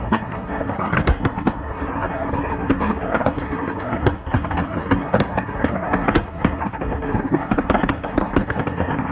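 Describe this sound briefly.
Fireworks display: a dense barrage of bursting aerial shells, a continuous rumble packed with many sharp bangs and cracks that overlap without pause.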